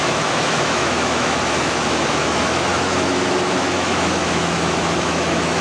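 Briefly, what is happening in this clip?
Cockpit noise of a Mudry CAP 10B in flight: the four-cylinder Lycoming engine and propeller running under a loud, steady rush of air.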